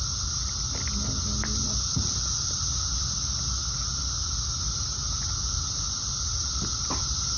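Steady, high-pitched chorus of insects such as crickets, with a low rumble underneath and a few faint short clicks.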